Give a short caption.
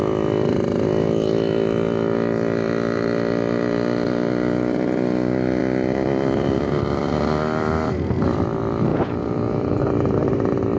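Small motorcycle engine running steadily under way as the bike is ridden along the road.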